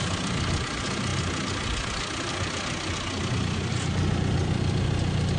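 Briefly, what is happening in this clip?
Diesel engine of a 2014 John Deere 410K backhoe idling steadily, heard close up from the open engine compartment.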